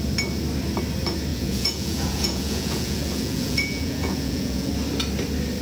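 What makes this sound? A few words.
welder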